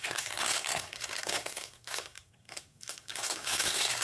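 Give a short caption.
Small plastic sachets of round diamond-painting drills crinkling and rustling as they are handled.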